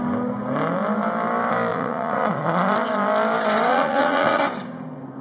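Car engine revved hard and held at high revs with its pitch wavering while the tyres spin in a drag-strip burnout. The revs drop off sharply near the end, leaving a quieter, low engine idle.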